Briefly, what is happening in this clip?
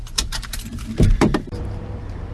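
Car interior driving noise.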